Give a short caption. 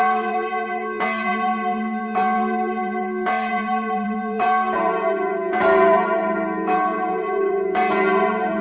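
Cast steel church bells ringing up close inside the bell tower.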